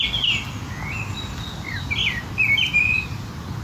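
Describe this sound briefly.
Small songbirds chirping and trilling in quick, dense bouts, three of them with short lulls between, over a low steady rumble.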